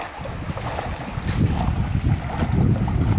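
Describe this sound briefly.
Wind buffeting the microphone in an uneven low rumble, over the splashing of a person swimming in choppy water.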